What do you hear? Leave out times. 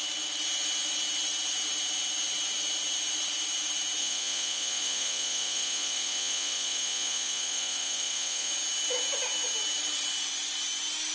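Cordless drill with a quarter-inch bit boring through a rifle stock, running with a steady whine.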